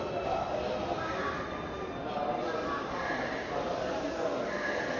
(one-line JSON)
{"title": "Akihabara Tokyo - Shopping mall.", "date": "2019-11-03 20:58:00", "description": "Walking through a shopping mall in Akihabara - Electric Town.\nRecorded with Olympus DM-550", "latitude": "35.70", "longitude": "139.77", "altitude": "16", "timezone": "Asia/Tokyo"}